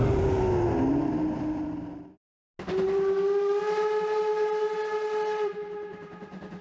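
FPV racing quadcopter's brushless motors whining: a quick throttle punch sends the pitch sharply up and back down, then the whine wavers lower and dies away. After a brief silence comes a steady pitched tone of about three seconds that cuts off suddenly, followed by a fainter buzzing.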